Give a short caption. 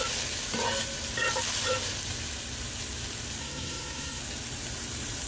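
Diced onions sizzling in hot oil in a cast iron Dutch oven, with a metal spoon stirring them and knocking against the pot. The knocks ring briefly, in two spells.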